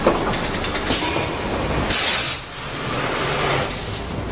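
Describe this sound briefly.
Bottene Push 180 XL pusher-type board crosscut saw at work, feeding boards through on its roller and chain conveyors over a steady rumble and hiss.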